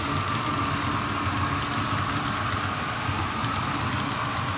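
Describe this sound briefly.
Model autorack cars rolling steadily along the track: a continuous light rumble with fine, rapid clicking of the small wheels over the rails.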